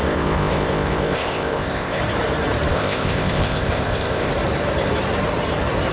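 Steady low rumble of an abra, a traditional wooden water taxi, moving across the water, with a faint steady hum and a background murmur of voices.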